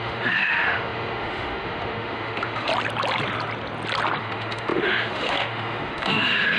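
Seawater sloshing and lapping right at a phone held just above the surface by someone in the water, with two louder short bursts, about half a second in and again about six seconds in.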